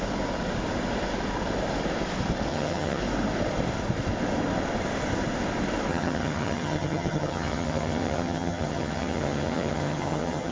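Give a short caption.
Large heavy-lift helicopter's rotors and turbines running as it hovers low and moves off through blown snow, a steady rush of noise, with wind buffeting the microphone.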